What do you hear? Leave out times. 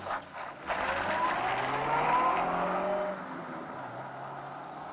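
A convertible car pulls away fast.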